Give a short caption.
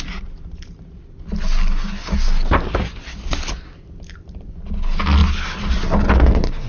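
Glossy magazine pages turned and smoothed flat close to a microphone: irregular swishes, crinkles and scrapes of the paper, with short pauses between page turns.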